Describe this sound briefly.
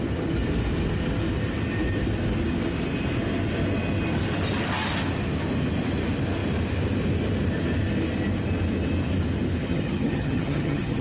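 Norfolk Southern double-stack intermodal train's container cars rolling past close by: a steady, heavy rumble of steel wheels on rail.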